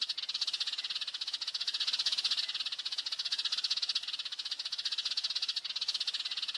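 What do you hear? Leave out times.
A flock of sparrows chirping in a dense, continuous chorus: the flock-calling chatter used as a lure to draw sparrows in.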